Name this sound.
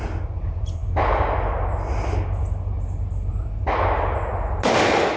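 rifle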